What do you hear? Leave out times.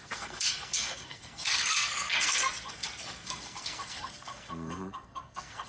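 Wire-panel dog kennel rattling and clanking as its gate is handled.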